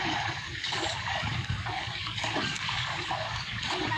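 A wet cast net being handled on grass: faint rustling with a few scattered small ticks and splashes.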